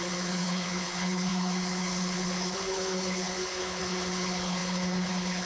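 A small electric motor running steadily, giving a constant low hum with a whirring hiss above it.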